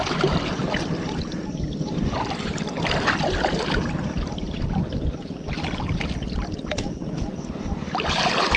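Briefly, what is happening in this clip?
Water sloshing and splashing in shallow flooded water, rising and falling in irregular swells, with no engine heard.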